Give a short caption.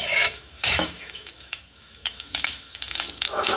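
Steel utensils knocking on an iron kadai.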